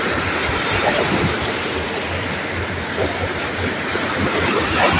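Small waves breaking and washing up over sand at the water's edge, a steady hiss of surf and foam that gets louder near the end.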